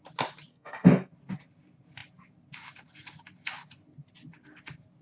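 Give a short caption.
Hands opening a cardboard box of hockey trading cards: scattered clicks and cardboard rustles.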